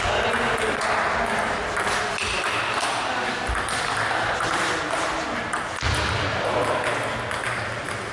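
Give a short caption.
Table tennis ball clicking sharply off bats and the table again and again through several rallies, with voices murmuring in a large hall.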